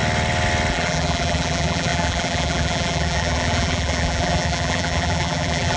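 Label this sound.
brush cutter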